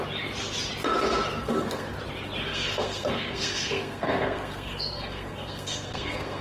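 A wooden spatula stirs and scrapes potato and brinjal pieces in a pressure cooker, with several irregular knocks of the spatula against the pot. The loudest knock comes about half a second in.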